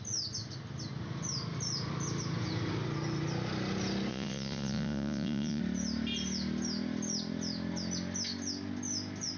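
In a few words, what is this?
white-eye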